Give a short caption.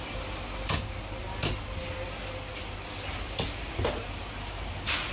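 Meat cleaver chopping through a whole poached chicken on a thick wooden chopping block: about nine sharp, irregular chops.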